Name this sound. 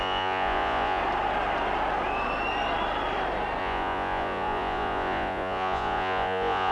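crowd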